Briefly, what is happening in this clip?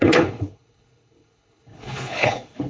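Household knocks and rubbing.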